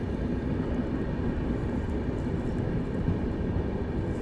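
Steady running noise of a passenger express train at speed: the coach's wheels rumbling on the rails.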